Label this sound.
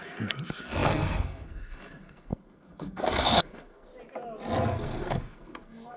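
songbird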